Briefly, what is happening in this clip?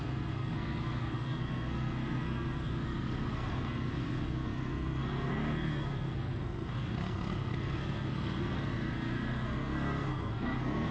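Quad bike (ATV) engines running close by, a steady engine hum.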